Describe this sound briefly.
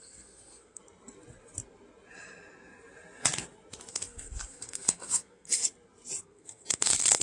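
A clear plastic card bag and a padded mailer being handled and crinkled while a trading card is pulled out.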